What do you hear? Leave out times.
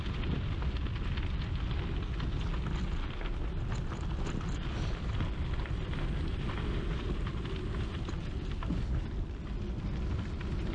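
Steady wind buffeting on the microphone, mixed with tyre rumble from a gravel bike riding at speed on a dirt and gravel trail.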